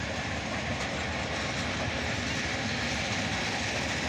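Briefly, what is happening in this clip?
Freight train of open wagons rolling past.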